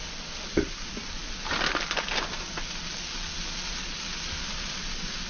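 Shredded cheese sizzling on a hot Blackstone flat-top griddle, a steady hiss with a burst of crackling about one and a half seconds in.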